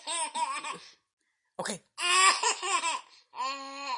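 Nine-month-old baby boy laughing: a run of short repeated laugh pulses, a break about a second in, then a longer laugh and another starting near the end.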